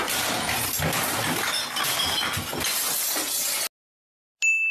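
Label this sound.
breaking glass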